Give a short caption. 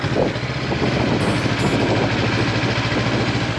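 Honda CB500X motorcycle's parallel-twin engine running steadily at an even pitch.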